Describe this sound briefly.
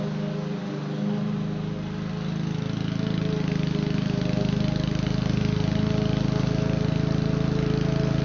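Honda self-propelled lawn mower's four-stroke engine running at a steady pitch while mulching buffalo grass, growing steadily louder as it comes closer.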